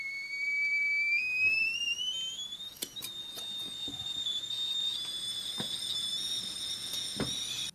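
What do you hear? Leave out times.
A high whistling tone that slowly rises in pitch and grows louder.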